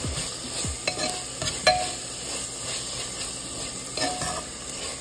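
Onion, spinach and tomato masala sizzling in an aluminium pressure cooker while a metal spoon stirs and scrapes it, with a few sharp clinks of the spoon against the pot.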